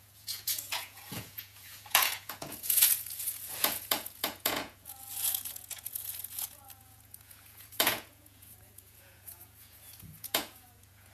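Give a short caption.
Plastic and paper cups clicking and knocking as they are handled and set down on a table. Later comes the crackling of plastic cling film being stretched over a cup's mouth and held with a rubber band, forming a drumhead.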